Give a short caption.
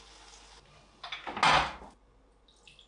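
Eggs cracked with a kitchen knife over a glass bowl: a long run of sharp taps and cracks on the shells. It opens with beaten egg hissing as it pours into simmering water in a pan, and two loud knocks come before the cracking.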